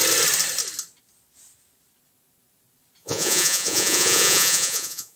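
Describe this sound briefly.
Industrial sewing machine stitching fabric in three runs.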